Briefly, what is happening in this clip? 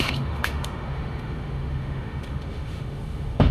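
Kitchen utensils being handled.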